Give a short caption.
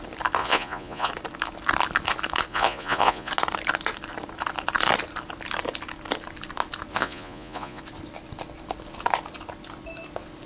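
Pembroke Welsh corgi crunching and chewing salmon backbone: many sharp, irregular crunches of bone breaking between its teeth.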